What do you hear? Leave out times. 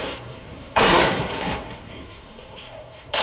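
Knocks and clinks of a tray with small glass dessert cups being set down on a gas stove's metal grates, and a pot lid being moved aside: about five sharp knocks.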